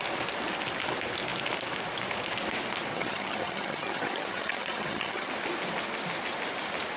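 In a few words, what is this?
river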